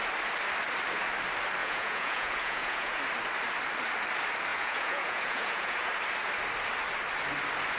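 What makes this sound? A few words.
applause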